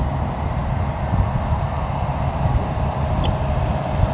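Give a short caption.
New Holland combine harvester and John Deere tractor running side by side while the combine's unloading auger pours grain into a trailer: a steady droning hum of machinery over a low rumble.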